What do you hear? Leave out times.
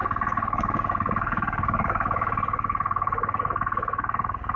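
Husqvarna power tiller's engine running under load while its rotary tines churn dry, hard soil.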